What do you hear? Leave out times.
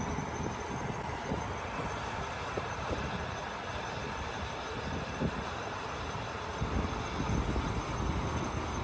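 Heavy truck engine running in deep snow, with irregular gusts of wind buffeting the microphone.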